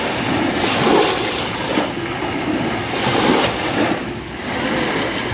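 Small waves of the Sea of Azov breaking and washing up over a sandy beach, the surf rising and falling every second or two.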